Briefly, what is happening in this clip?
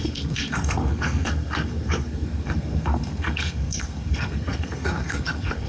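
Close-miked eating: a person biting and chewing food, with many small, irregular crunchy clicks and smacks.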